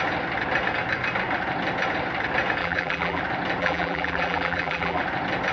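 Roller coaster anti-rollback device clacking as a train climbs the lift hill: a rapid, irregular run of mechanical clicks over a steady rattle.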